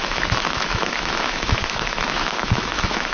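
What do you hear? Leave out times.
Steady rain falling on a wet concrete road, a constant patter of many small drops.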